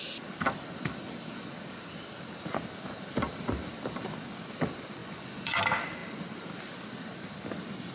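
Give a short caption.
Steady high-pitched drone of insects, with sharp knocks of a hand digging tool striking the ground.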